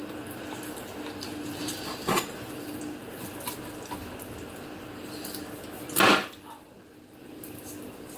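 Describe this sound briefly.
Kitchen knife knocking and tapping on a cutting board at irregular intervals as bone and skin are cut from raw chicken breast.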